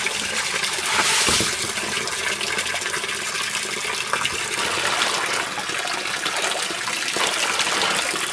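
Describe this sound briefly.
Water running and splashing steadily.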